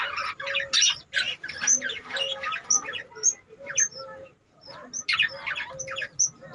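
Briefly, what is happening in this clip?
Budgerigars chattering and warbling, a dense stream of quick chirps and squawks.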